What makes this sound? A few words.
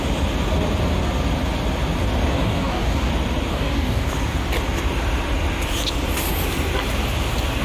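vehicle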